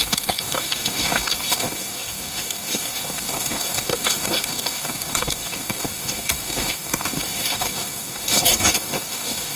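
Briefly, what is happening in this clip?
Wiring harness and plastic connectors being handled under a car dashboard: scattered clicks and light rustling of wires.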